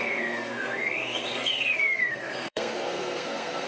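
Emergency vehicle siren wailing, its pitch sliding down, up and down again over the noise of running vehicles. It cuts off abruptly about three-quarters of the way in, leaving a steady hum.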